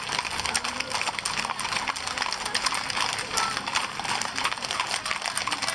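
Hooves of many horses clip-clopping in a dense, irregular clatter of hoofbeats.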